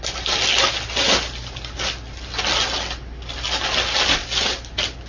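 Packaging rustling and crinkling in uneven spells as a cardboard box and wrapped items are handled and pulled out during an unboxing.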